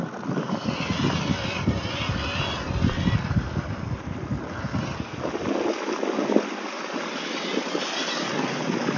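Wind buffeting the microphone with a crackling rumble, under the driving noise of a small RC crawler working over wet rock and shallow water. The low wind rumble drops out for a couple of seconds about two-thirds of the way through, then returns.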